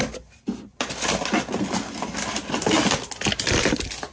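Hands rummaging through a plastic tote full of tangled cables and loose paper: crinkling and rustling with small knocks and clicks. It starts with a couple of sharp clicks, pauses briefly, then becomes continuous from about a second in and is loudest near the end.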